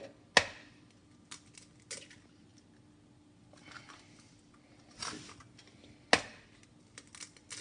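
Eggs being cracked against the edge of a bowl: a few sharp knocks seconds apart, the loudest about six seconds in, followed near the end by a run of small clicks and taps.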